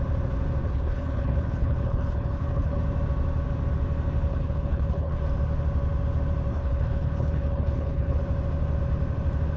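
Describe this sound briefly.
Semi truck's diesel engine running with a steady low drone, heard from inside the cab, with a constant mid-pitched whine over it.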